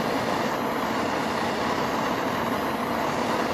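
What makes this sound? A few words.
propane torch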